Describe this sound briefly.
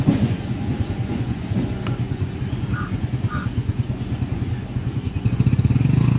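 An engine running steadily with a low, pulsing sound.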